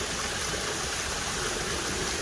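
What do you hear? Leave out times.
Steady rush and trickle of a small stone-lined creek cascading over rock ledges into a pond, with a low rumble underneath.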